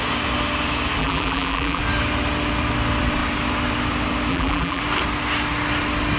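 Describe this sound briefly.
Electric-driven hydraulics of a Sennebogen 870 Electro crawler material handler running with a steady hum over a low rumble.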